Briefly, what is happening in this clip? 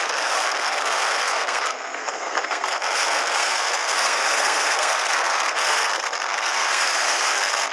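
Snowmobile engines running at speed under heavy wind rush on the microphone.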